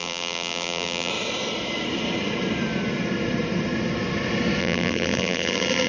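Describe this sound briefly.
Xicoy X45 turbine of a radio-controlled model jet running as the jet taxis past.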